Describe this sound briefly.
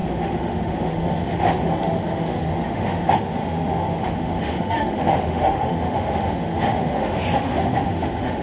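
Construction-site machinery running with a steady rumble and frequent clicks and rattles.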